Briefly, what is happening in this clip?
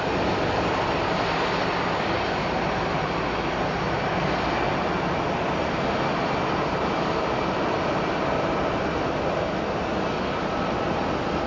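Airliner engines running loud and steady.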